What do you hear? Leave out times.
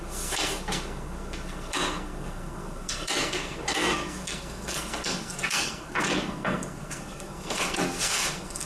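Excalibur scroll saw running steadily as a marquetry veneer packet is fed through its blade.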